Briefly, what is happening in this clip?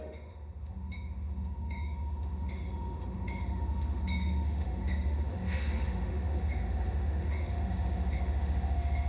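Union Pacific diesel freight locomotive passing close with a deep engine rumble.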